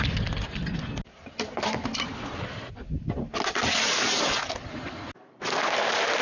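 Car tyre rolling over and crushing food in three quick edited takes: cherry tomatoes squashing and popping, then a Pringles can crunching with the chips inside, then a pile of puffed snacks crackling. The crunching of the can and the snacks is the loudest.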